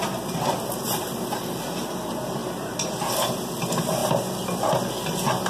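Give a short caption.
Homemade potato fries sizzling in butter in a skillet, with a utensil clicking and scraping against the pan as they are stirred.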